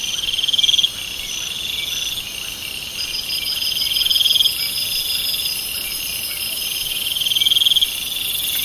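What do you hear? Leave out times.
Outdoor night chorus of calling animals.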